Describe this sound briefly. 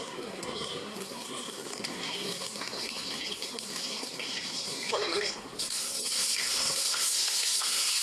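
Boiled eggs frying in hot mustard oil in a steel wok.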